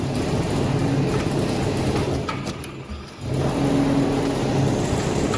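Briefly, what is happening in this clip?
Automatic vertical pillow-bag packing machine with a screw auger powder filler running.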